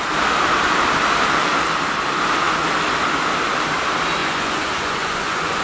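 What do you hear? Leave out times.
Heavy typhoon rain pouring down, a steady dense hiss that holds the same level throughout.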